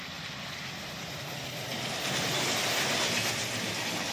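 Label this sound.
train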